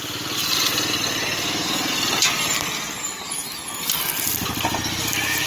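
A water buffalo hand-milked into a steel pail over a steady low mechanical hum, with a sharp metallic clank about two seconds in.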